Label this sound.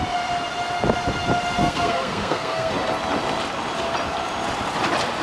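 train horn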